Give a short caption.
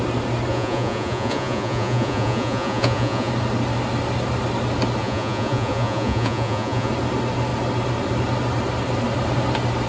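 Steady fan-like kitchen hum with a low drone, with a few faint clicks of a metal spoon stirring butter into a pot of simmering stew.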